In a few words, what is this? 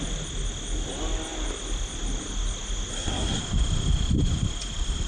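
insects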